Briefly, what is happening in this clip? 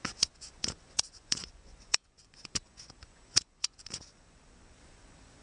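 Lip gloss being applied with a wand applicator.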